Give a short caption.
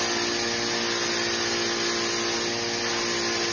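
A power saw cutting wood.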